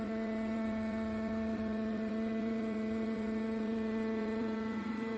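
Hydraulic power unit of a scrap-metal baler running: its electric motor and hydraulic pump give a steady, even hum.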